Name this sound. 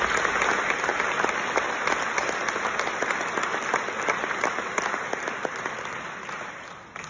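applause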